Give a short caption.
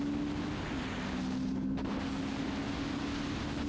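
Kawasaki Z650's 649 cc parallel-twin engine under way.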